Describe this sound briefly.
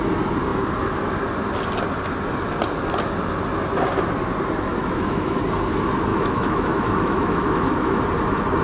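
A fan running with a steady whooshing noise.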